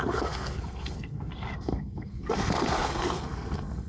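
Water splashing in two bursts as a hooked fish thrashes at the surface beside an inflatable boat, the second burst, about two and a half seconds in, the louder.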